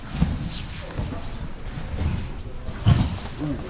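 Two grapplers rolling on foam training mats: bodies scuffling and thudding irregularly, with a louder thump about three seconds in, over voices in the room.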